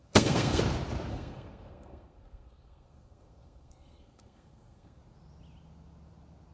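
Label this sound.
cannon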